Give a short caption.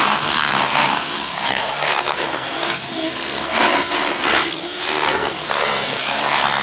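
Radio-controlled model helicopter flying freestyle aerobatics: its rotor whine and blade whoosh surge and sweep up and down in pitch over and over as it manoeuvres.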